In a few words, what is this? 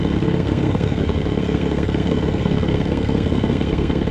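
outboard motor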